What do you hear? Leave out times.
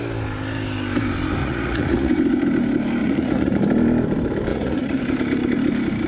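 KTM dirt bike engine revving up and down as the throttle is worked over rough trail, with several short bursts of hard revs.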